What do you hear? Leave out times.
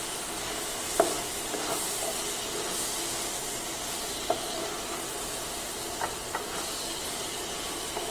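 A wooden spatula stirring green beans and moong dal in a nonstick frying pan, over a steady sizzle.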